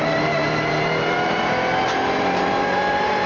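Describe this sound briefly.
MINI Challenge race car's engine heard from inside the cockpit, pulling at full throttle with its pitch climbing slowly.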